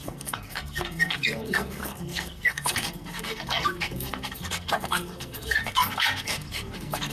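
A small long-haired dog whimpers in short high whines and pants in quick breaths, excited by a chick held close to its face.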